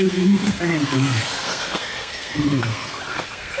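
A man's voice speaking in two short bursts, over the steady noise of radio-controlled off-road buggies racing on a dirt track.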